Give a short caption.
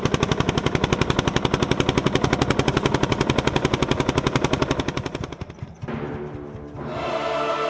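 Landini 'Testa Calda' tractor's single-cylinder hot-bulb two-stroke engine running, its exhaust beating in a rapid, even stream of sharp pulses: the 'tam-tam' these tractors are known for.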